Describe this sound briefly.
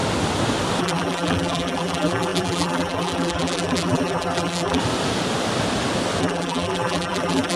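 Waterfall pouring down a rock cliff and splashing into the sea, heard close up as a steady rush.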